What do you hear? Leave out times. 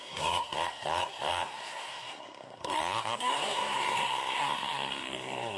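Large two-stroke chainsaw cutting into a merbau hardwood trunk at full throttle, its engine pitch wavering under load.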